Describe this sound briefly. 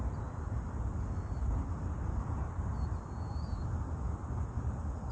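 Wind rumbling on the microphone, a steady low buffeting, with a few faint high chirps in the background.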